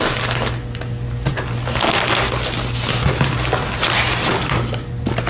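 Rustling and crinkling handling noise in irregular bursts as a coil of rope is set down and a cardboard box is pulled out of a fabric backpack.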